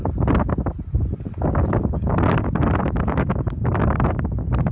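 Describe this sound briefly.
Wind buffeting the microphone in loud, irregular gusts, a rough low rumble that surges and drops throughout.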